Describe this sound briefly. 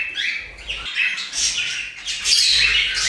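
A flock of pet budgerigars and cockatiels chattering, a continual run of short overlapping chirps and squawks.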